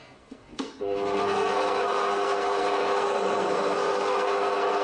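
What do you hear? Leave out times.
Metal lathe switched on a few light clicks in.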